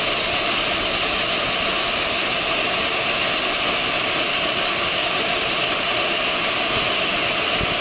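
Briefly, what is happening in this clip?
Waterfall pouring down a rock face.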